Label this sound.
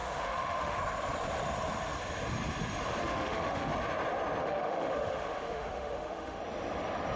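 jet engine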